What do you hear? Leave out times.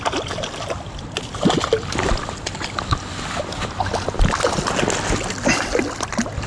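A hooked fish splashing and sloshing at the surface of a shallow creek while being played on a fly rod, over the flow of the stream, with irregular sharp clicks and knocks throughout.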